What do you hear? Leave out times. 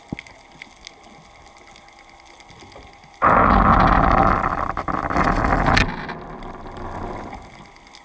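Underwater sound picked up through a camera's waterproof housing: scattered short clicks and crackles over a faint steady hum.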